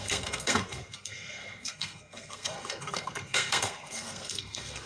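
Irregular small plastic clicks and taps as wire connectors are worked loose inside the opened plastic housing of a Janome Secio sewing machine, a few sharper clicks standing out among fainter rattles.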